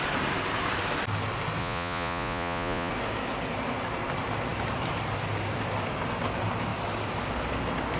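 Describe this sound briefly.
HO-scale model train rolling along its track.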